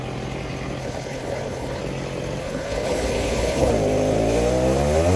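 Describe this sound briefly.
A motor running loudly with a steady pitch.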